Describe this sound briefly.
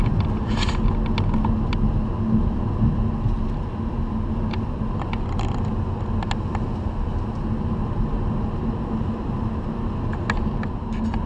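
Road noise inside a moving car on a highway: a steady low rumble of tyres and engine with a held drone.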